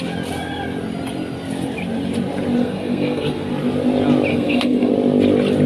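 An unseen motor vehicle's engine running steadily and growing louder as it approaches, with a few short bird chirps over it and a single sharp click near the end.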